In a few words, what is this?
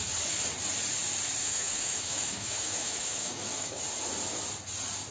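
plaster scraping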